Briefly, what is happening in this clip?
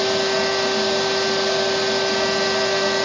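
Shop vac running continuously, its hose sucking at the fabric of a long dress.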